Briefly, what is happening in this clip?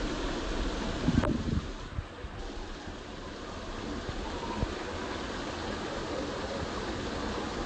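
Water spraying and splashing from a splash-pad fountain, a steady rush.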